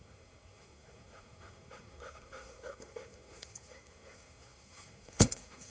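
A dog panting quickly and rhythmically close by, then a single sharp thud about five seconds in as the red ball is kicked.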